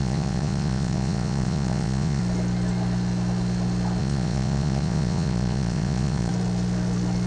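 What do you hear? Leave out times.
Steady hum of an aquarium air pump driving a sponge filter set to full flow, with bubbling water over it.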